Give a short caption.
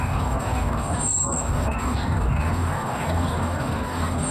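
Outdoor background noise: a steady low rumble under a hiss.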